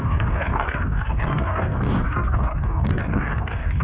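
Muffled rumble and churning of seawater heard by an action camera just under the surface while snorkeling, with scattered sharp clicks of bubbles and water against the housing.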